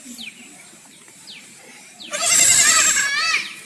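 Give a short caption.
Baby goat kids bleating.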